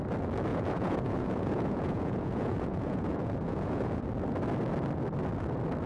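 Heavy wind buffeting on the microphone of a motorbike ridden along a muddy off-road track, with the bike's engine running beneath it.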